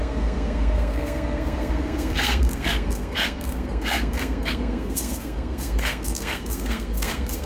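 Kitchen food-preparation noise while making tomato confit: a run of short, soft swishes or scrapes, about two a second, starting a couple of seconds in, over a low steady hum.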